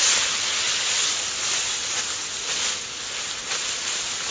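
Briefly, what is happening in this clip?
Dry grass thatch rustling and crackling loudly as bundles are handled and pressed onto a hut roof.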